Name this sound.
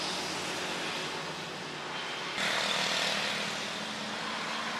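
knife chopping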